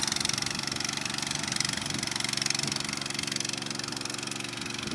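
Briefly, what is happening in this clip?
Walk-behind mini power tiller's engine running steadily as its rotary tines work through flooded paddy mud.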